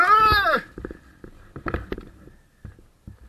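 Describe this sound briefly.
Dirt bike working over rock.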